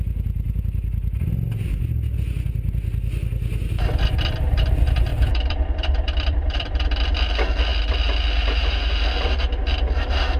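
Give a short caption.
Off-road side-by-side crawling over rock: engine and drivetrain running with a heavy low rumble, with scraping and clattering of the vehicle on stone.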